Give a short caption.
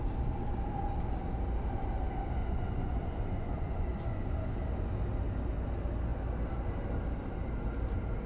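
Inside the front car of a JR East E231-series electric train: a steady rumble of wheels on rail.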